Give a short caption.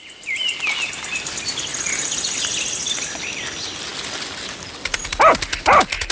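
Cattle mooing.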